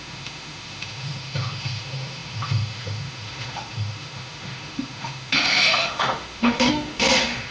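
Steel spatula scraping and knocking against a steel pot while chilli powder is stirred into onions frying in oil. Quiet at first, then several loud scrapes and clanks over the last two seconds.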